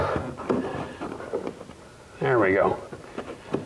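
Light clicks and taps of crown molding being pressed and shifted against a ceiling corner and a wooden jig, with a short murmur from the man about two and a half seconds in.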